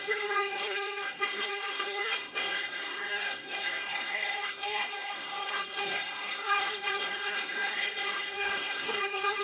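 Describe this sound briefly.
Log-rounding machine planing a spinning log: the cutter head runs with a steady high whine over a hiss of wood chips.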